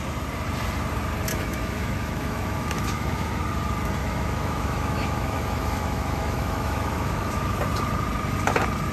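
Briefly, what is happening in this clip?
Steady low rumble of street traffic around an outdoor market.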